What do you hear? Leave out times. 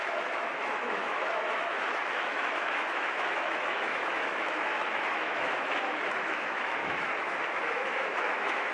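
Audience applauding in a long, steady, unbroken round of clapping.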